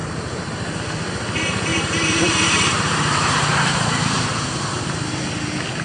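A motor engine running steadily with a low pulsing hum. It grows louder about one and a half seconds in and eases off again after the middle.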